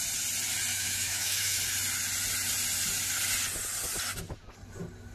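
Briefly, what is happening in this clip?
C58 steam locomotive pulling away: two long, loud blasts of steam hissing from around its cylinders.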